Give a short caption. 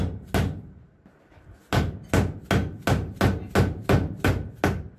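Repeated hammer blows on the top end of a small hydraulic cylinder, driving the sealed gland into the barrel of a J-26 three-point hitch cylinder. A few light taps come first.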